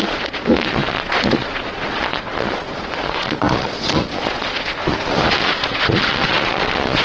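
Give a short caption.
Close handling noise: irregular rustling, rubbing and clicking as plastic movie disc cases are moved about in the hands near the microphone.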